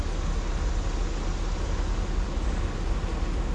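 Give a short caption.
Steady low rumble with a hiss spread over it, the roar of water running below a dam.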